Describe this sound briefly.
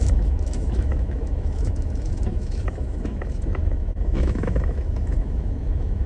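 Jeep Rubicon rolling slowly along a rough gravel track, heard from inside the cab as a steady low rumble of engine and tyres, with a few brief knocks from the bumpy road.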